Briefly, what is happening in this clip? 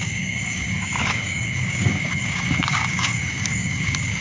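Steady, shrill chorus of night insects, several high tones at once, with a few light scattered clicks.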